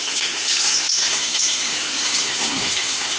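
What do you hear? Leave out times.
Batter-coated soya chunks deep-frying in hot oil.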